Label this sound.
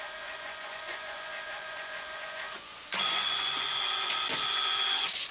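scanner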